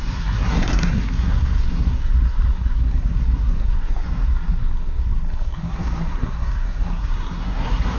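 Steady low rumble of road and engine noise inside a moving car's cabin, with a louder swell from a passing vehicle about half a second in and another near the end.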